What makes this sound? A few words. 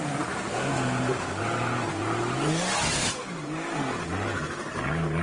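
car engine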